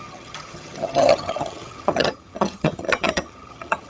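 Ribbed steel rebar clinking and knocking against the steel pins of a stirrup-bending jig while being bent by hand. A few sharp metal knocks come in the second half.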